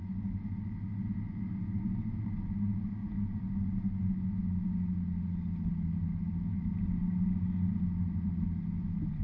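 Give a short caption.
A car's engine and tyre noise heard from inside the cabin while driving a winding road.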